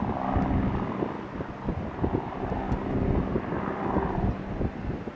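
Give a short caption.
A steady low engine hum with wind rushing on the microphone.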